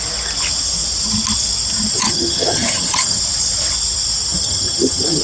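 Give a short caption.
Steady high-pitched chorus of insects such as crickets.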